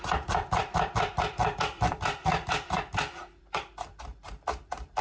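Chef's knife slicing red onion on a wooden chopping board: quick, even knife strikes about five a second, slowing to a few scattered cuts after about three seconds.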